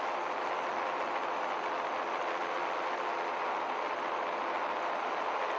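Ultralight trike's engine and pusher propeller running steadily at cruise, mixed with rushing airflow over the airframe, a loud even drone with no change in pitch.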